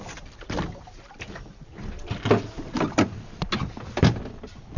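Water slapping against the side of a drifting boat, with irregular knocks and splashes, several louder ones in the second half.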